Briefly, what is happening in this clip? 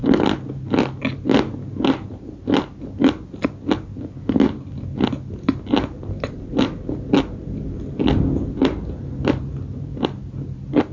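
Close-up crunchy chewing of chunks of peschanka, a sandy edible clay.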